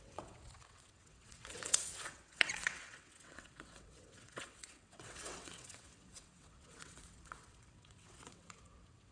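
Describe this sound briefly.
Floam slime mixed with clay being pressed, poked and stretched by hand: the foam beads crunch and the sticky slime crackles and pops irregularly.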